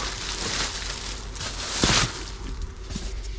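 Rustling handling noise as a hardcover book is held and moved close to the microphone, with one louder brush a little past halfway.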